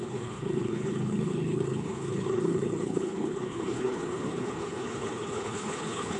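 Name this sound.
rumble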